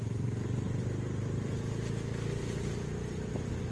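A vehicle engine running steadily while under way, a low even note with no change in speed.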